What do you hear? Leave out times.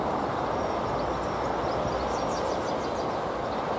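S&DJR 7F 2-8-0 steam locomotive No. 53808 creeping slowly forward at a distance, heard as a steady low rumble and hiss without distinct chuffs.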